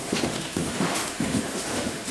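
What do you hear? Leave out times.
Hoofbeats of a Morgan stallion cantering on a lunge line over soft arena dirt: an irregular run of dull thuds, with a few sharper, louder strikes scattered through.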